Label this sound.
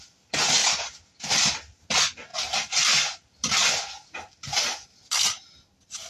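cement scraping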